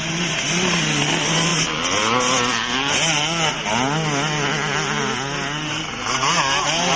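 Motocross bike engines revving hard, their buzzing pitch rising and falling again and again as the riders open and close the throttle. Several bikes overlap, most busily from about two to four seconds in and again near the end.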